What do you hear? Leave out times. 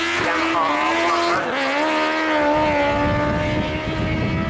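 Motorcycle-engined Mini Cooper's engine revving hard and held at high revs with a high, steady note as it accelerates up a hillclimb, the note breaking and dropping briefly a few times as it changes gear.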